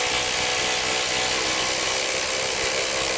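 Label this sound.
impact driver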